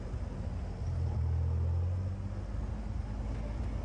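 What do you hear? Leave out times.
1944 Willys Jeep's four-cylinder flathead engine running as the Jeep drives over a rocky dirt trail.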